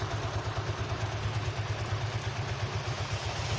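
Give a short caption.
A vehicle engine runs close by in heavy rain.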